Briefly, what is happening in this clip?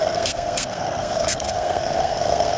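Milling cutter on a vertical milling machine cutting a metal block under flood coolant: a steady cutting hum with occasional sharp ticks.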